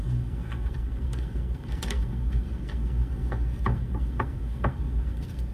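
Irregular light clicks and taps of an oscilloscope's plastic parts being handled and fitted together: the rubber button keypad and the plastic front panel set in place, with a quick run of clicks about three and a half seconds in. A low steady hum lies underneath.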